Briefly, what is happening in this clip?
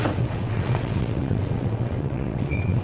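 Steady hiss and low hum from the aged soundtrack of an old television recording.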